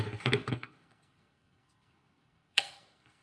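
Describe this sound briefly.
A quick cluster of knocks and thumps in a small room.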